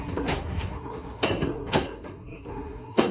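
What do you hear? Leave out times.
Williams Demolition Man pinball machine in play.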